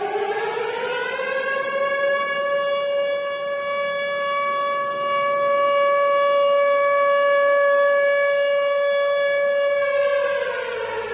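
Air-raid siren winding up to a steady wail, holding one pitch for several seconds, then winding down near the end.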